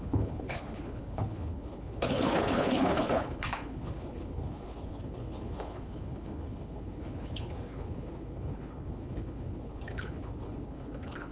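Kitchen items handled on a wooden table: a few knocks, then a short clatter about two seconds in as a stainless steel bowl and a carton of liquid egg whites are moved onto a kitchen scale. After that, the egg whites are poured quietly from the carton into the bowl, with a few faint ticks.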